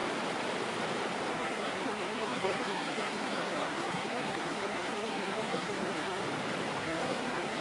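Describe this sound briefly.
Shallow stream flowing, a steady rush of water.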